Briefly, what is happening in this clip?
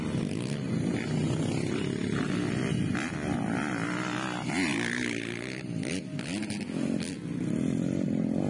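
Dirt bike engines revving up and dropping back over and over as the bikes ride a motocross track.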